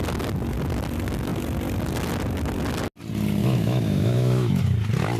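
Heavy wind rush on the microphone over a motorbike engine while riding on the bike. After a sudden cut, a pit bike's small engine revs up and down as it is ridden over a dirt track.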